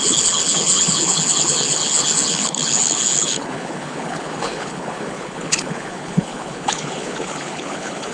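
Flowing river water under a high, steady buzz that cuts off abruptly about three and a half seconds in. Two or three sharp clicks follow, and there is some splashing near the end as a hooked fish is brought to the net.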